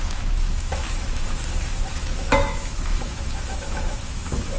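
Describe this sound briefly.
Food sizzling and frying in a pan, stirred now and then, with three sharp ringing clinks against the pan.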